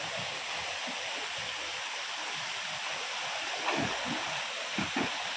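A small rocky stream running in a steady rush of water, with a few splashes in the water about four and five seconds in.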